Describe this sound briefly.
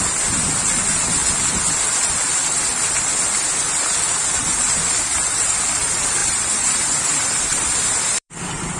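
Fountain jets spraying and splashing into a shallow pool: a steady rushing of falling water.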